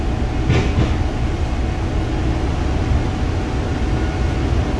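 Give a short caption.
Interior of a T1 subway car running at speed through the tunnel: a steady low rumble of wheels on track, with high-pitched squeals that come and go and a few clacks over rail joints.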